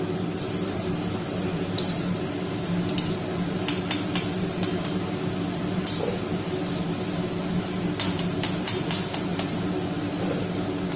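Gulab jamun balls deep-frying in hot oil in an aluminium kadai, a steady sizzle, with sharp metallic clicks and clinks of a metal slotted spoon against the pan as the fried balls are scooped out, bunching into a quick run of clinks about eight seconds in.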